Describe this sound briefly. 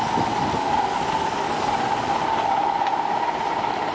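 Steady running noise of a standing passenger train: a loud, even hum with a constant whine held throughout, and a few faint clicks.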